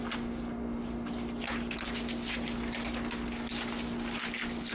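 Sheets of paper rustling and crinkling as they are leafed through, in short scattered rustles from about one and a half seconds in, over a faint steady hum.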